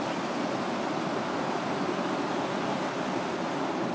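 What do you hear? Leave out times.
The Falls of Dochart, the River Dochart's rapids, rushing steadily: an even hiss of white water that does not let up.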